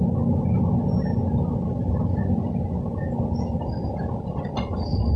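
Low, steady rumble of a CrossCountry Voyager diesel multiple unit's underfloor engines as the train pulls away along the platform.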